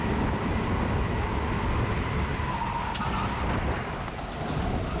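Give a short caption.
Rental kart's engine heard onboard during a race. The pitch rises and falls as it accelerates out of corners and eases off into them.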